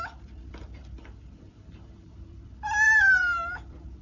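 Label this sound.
cat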